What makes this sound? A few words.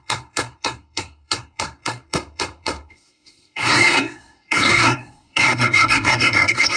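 filing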